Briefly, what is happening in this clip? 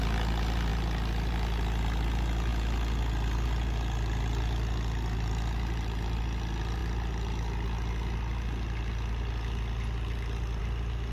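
Farm tractor engine running steadily under load while driving a hay baler.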